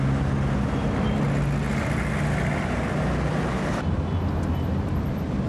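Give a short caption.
Busy city street traffic: cars and buses running past, with a steady engine hum underneath.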